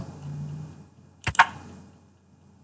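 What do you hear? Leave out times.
Computer mouse clicks: a handful of sharp clicks.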